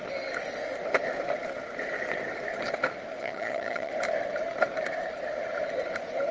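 Bicycle riding on a paved road, picked up by a camera on the bike: a steady hum with light clicks and rattles scattered irregularly through it.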